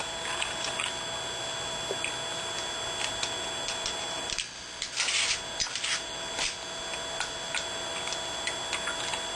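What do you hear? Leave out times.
A budgerigar pecking and chirping.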